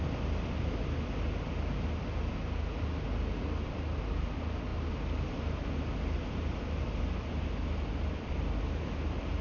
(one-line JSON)
{"title": "Henrietta St, Whitby, UK - under the east cliff ... incoming tide ...", "date": "2019-05-17 11:10:00", "description": "under the east cliff ... incoming tide ... lavalier mics clipped to bag ... bird calls from ... fulmar ... herring gull ... rock pipit ... the school party wander back ... all sorts of background noise ...", "latitude": "54.49", "longitude": "-0.61", "altitude": "21", "timezone": "Europe/London"}